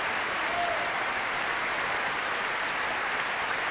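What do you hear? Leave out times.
Theatre audience applauding steadily and loudly, with a few faint shouts or cheers mixed in.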